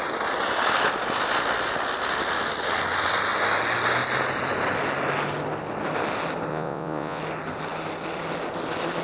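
Ground spinner (chakri) firework whirling on the ground, giving a steady hiss of burning sparks.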